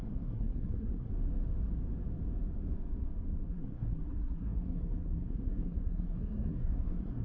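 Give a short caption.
Van cabin noise while driving: a steady low rumble of engine and tyres on the road.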